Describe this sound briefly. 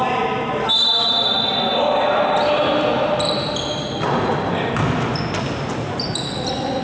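Basketball bouncing and sneakers squeaking on a wooden gym floor during play, with players' shouts echoing in a large hall.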